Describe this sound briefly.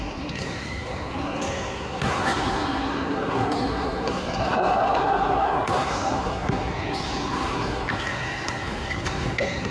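Badminton rackets hitting a shuttlecock in a doubles rally: sharp, irregular smacks that echo in a large hall, over indistinct chatter from players around the courts.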